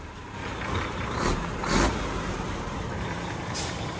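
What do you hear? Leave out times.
Cummins N14 diesel engine of a sand-loaded truck pulling under load, its pitch climbing as it works up through the gears of a 13-speed box.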